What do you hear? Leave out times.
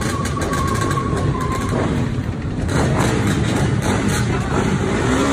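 A group of dirt bikes and ATVs running close together, their engines idling and revving in a loud, continuous din.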